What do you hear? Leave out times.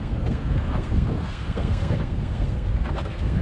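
Wind buffeting the microphone in an uneven rumble, over water lapping against the hull of a small drifting boat on open water.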